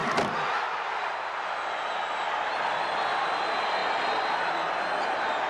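A slam dunk: one sharp bang of the ball and hands on the rim just after the start, followed by a packed arena crowd cheering steadily.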